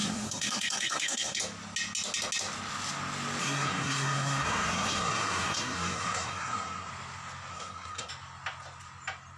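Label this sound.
hand tools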